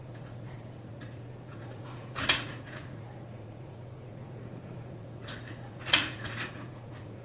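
Sharp plastic clacks from the hanging toys on a baby bouncer's toy bar being knocked by the baby's hands: one about two seconds in, and a second about five and a half seconds in with a couple of softer clicks around it. A faint steady low hum lies underneath.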